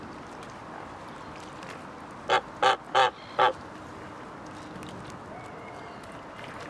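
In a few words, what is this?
goose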